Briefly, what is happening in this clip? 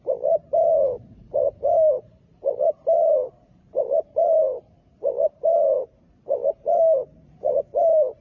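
Spotted dove cooing without pause.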